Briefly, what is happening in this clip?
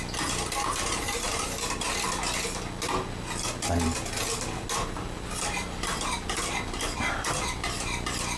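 Whisk stirring pudding in a metal pot: a steady run of irregular small clinks and scrapes against the pot, over a faint steady hum.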